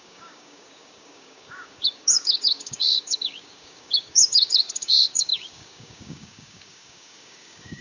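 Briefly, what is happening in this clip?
Meadow bunting singing.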